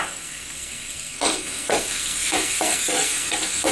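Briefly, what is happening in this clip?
Minced garlic sizzling in oil in a wok over a low flame. Through it come irregular knocks and scrapes as the spatula scrapes garlic off a plastic box into the wok and stirs it against the pan.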